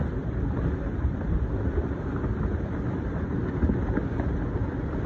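Wind buffeting the microphone and water rushing along the hull of a Sabre 34 Mk II sailboat sailing upwind: a steady noise with no breaks, heaviest in the low end.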